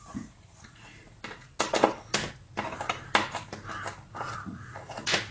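Screwdriver clicking and scraping against the screws and metal chassis while the LED backlight inverter board of a 2011 iMac is unscrewed: scattered clicks, busier and louder from about two seconds in. A low hum comes in near the end.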